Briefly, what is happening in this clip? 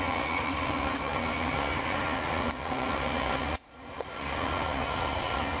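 Diesel locomotives of a CSX double-stack freight train, led by GE ES44AC #855, passing with a steady engine drone and rumble of wheels on rail.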